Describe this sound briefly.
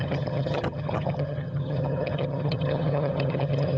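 Carbon 6Fattie mountain bike with plus-size tyres rolling over rocky dirt singletrack: a steady rolling drone with frequent clicks and knocks from rocks and bumps.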